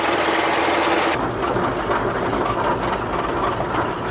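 1965 Chevrolet C10 pickup engine running steadily at idle with the hood up. About a second and a half in the sound changes abruptly to a lower, heavier engine sound as the truck drives off.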